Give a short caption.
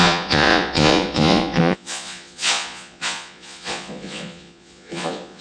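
A hammer striking into white cedar.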